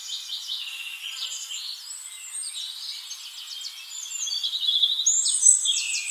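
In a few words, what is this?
songbird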